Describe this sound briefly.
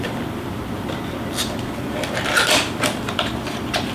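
Cardboard packaging being handled: a few light clicks and rustles as a cardboard insert is lifted out of a box.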